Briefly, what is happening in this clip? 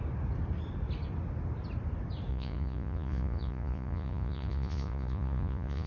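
Crows cawing faintly now and then, with a few other bird chirps, over a steady low rumble.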